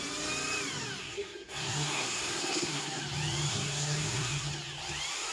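Corded electric drill boring a starter hole through 3/4-inch marine plywood, the entry hole for a jigsaw. The motor's pitch rises and falls as the bit bites; it stops briefly about one and a half seconds in, then runs on and eases off near the end.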